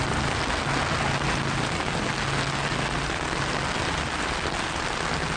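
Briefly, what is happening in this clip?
Steady rain falling on wet paving, a continuous hiss dotted with many small drop ticks.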